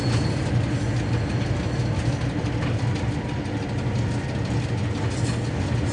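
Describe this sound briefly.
Inside the cab of a CIE A class diesel locomotive with a General Motors engine, running steadily along the line: a constant low engine drone under the rail noise.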